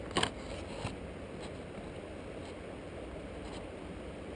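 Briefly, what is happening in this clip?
Close handling noise from fishing tackle.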